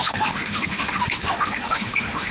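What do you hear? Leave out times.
A thin trickle of water running down a rock face, splashing and dripping in many quick, irregular plinks.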